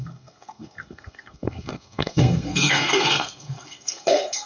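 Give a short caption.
Fish pieces being dropped one at a time into a simmering curry in a metal kadai, with small wet splashes.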